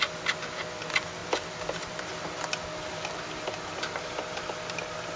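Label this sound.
headlight parts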